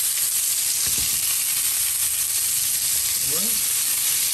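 Mahi-mahi fillets sizzling steadily as they fry in hot oil.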